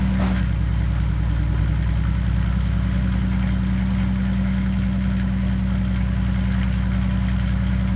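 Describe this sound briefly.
A 2000 Ford Mustang 3.8-litre V6 with long-tube headers, an off-road X-pipe and a muffler-deleted GT catback, cold-starting.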